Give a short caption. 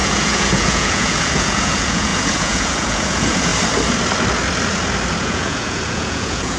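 Diesel engine and hydraulics of a Caterpillar 320D2 GC tracked excavator running steadily while it digs and loads sand.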